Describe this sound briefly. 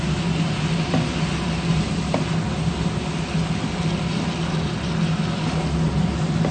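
Chicken, tomato and bell pepper sizzling as they fry in a pan, stirred with a wooden spoon that knocks lightly against the pan a few times. A steady low hum runs underneath.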